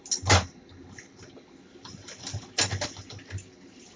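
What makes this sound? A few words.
water tap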